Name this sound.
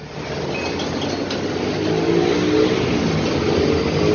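hammer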